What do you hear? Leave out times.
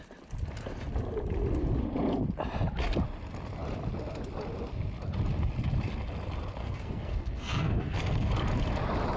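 Wind rushing over the microphone and mountain bike tyres rolling on a dirt jump trail during a fast downhill run, with a few sharp thuds along the way.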